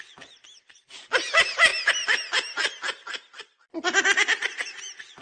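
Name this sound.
laughter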